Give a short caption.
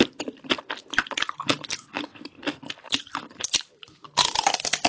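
Close-miked biting and chewing of a Tico milk-chocolate-coated ice cream, the frozen chocolate shell crunching and cracking. Several loud bites.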